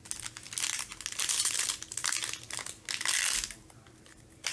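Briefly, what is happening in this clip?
Foil wrapper of a Panini Prizm trading-card pack crinkling and tearing as it is pulled from the box and ripped open, in several uneven bursts of rustling.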